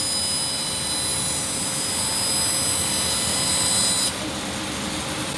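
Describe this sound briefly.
Hammer N3800 bandsaw (2 hp motor) running while it resaws a thin veneer off a European beech board. A steady machine hum is heard throughout.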